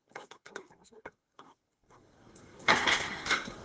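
A kitchen knife scraping and tapping chopped onion off a wooden cutting board into a glass bowl, faint scattered clicks at first. About three seconds in come two louder kitchen clatters, half a second apart.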